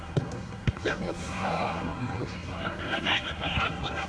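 Two sharp thuds of a football being kicked, about half a second apart early on, over voices calling across the pitch.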